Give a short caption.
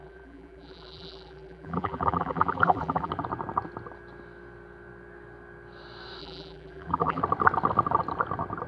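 Simulated underwater diver breathing.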